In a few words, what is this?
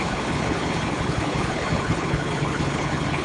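train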